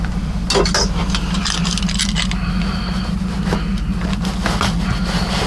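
Rustling and crinkling of a full central vacuum filter bag being handled and hung, with scattered light clicks, the sharpest about four and a half seconds in, over a steady low hum.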